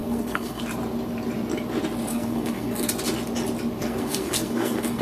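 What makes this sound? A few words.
chewing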